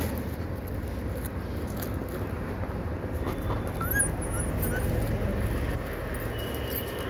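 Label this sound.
puppy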